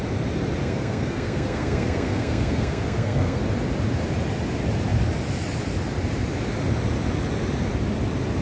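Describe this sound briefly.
Heavy surf breaking against a concrete breakwater: a steady, loud rush of rough sea.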